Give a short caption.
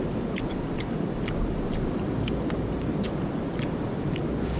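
Steady rush of river water.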